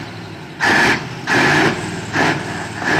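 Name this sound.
truck engine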